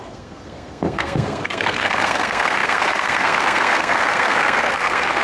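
Tennis stadium crowd applauding a won point, building quickly after two sharp tennis-ball strikes about half a second in.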